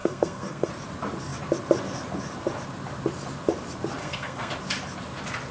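Dry-erase marker writing on a whiteboard: short, irregular squeaks and ticks, one for each stroke.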